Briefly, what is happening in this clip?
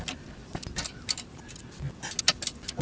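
Irregular metallic clicks and clinks of a ratchet and wrench working the bolts on a steel weight-distribution hitch head, with loose tools clinking, several of the clinks ringing sharply.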